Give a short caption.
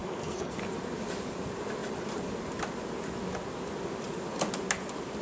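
Light plastic clicks and taps as a rubber pickup roller is handled and pressed onto its shaft inside a Canon LBP6000 laser printer.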